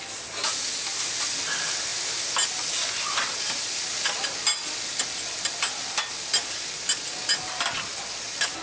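Food sizzling on a hot flat-top steel griddle, a steady frying hiss. From about two and a half seconds in, sharp clicks come about twice a second over the sizzle.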